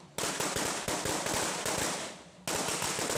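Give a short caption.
Firecrackers going off in rapid succession.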